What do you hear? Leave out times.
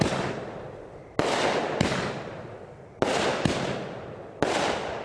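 Brightstar Fireworks 'Wolf Warrior' 500-gram, 18-shot cake firing shot after shot.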